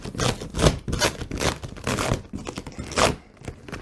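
Cardboard box being opened by hand: tape and cardboard torn and scraped in a run of short, irregular rips, going quiet briefly near the end.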